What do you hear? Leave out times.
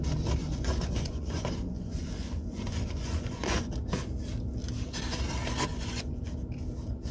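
Chewing and crunching of crispy tacos, with rustles and a few sharp clicks from handling the food.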